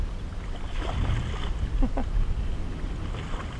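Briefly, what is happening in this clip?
Wind buffeting the microphone and water washing around a kayak, with irregular splashes and clicks as a hooked fish thrashes at the surface beside the boat.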